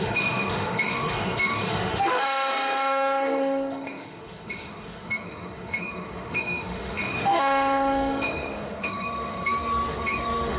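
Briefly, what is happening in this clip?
EMD GP38-3 diesel locomotives approaching a grade crossing, sounding the horn in the long-long-short-long crossing pattern. The last long blast is the loudest. Under the horn the crossing signal bell rings steadily and the diesel engines rumble.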